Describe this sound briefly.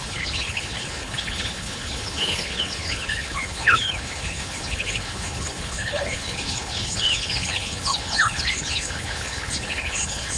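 Wild birds chirping and calling, many short high chirps throughout.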